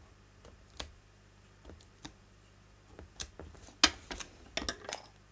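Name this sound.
paper handling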